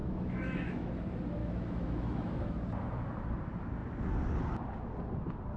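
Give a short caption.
Road traffic: cars driving past close by on an asphalt street, a steady rumble and tyre noise.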